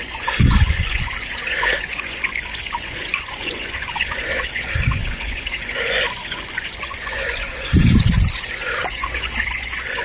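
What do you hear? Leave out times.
Garden pond water trickling and splashing gently and steadily from a small fountain jet and over the rocks. A handful of brief low thumps sound through it.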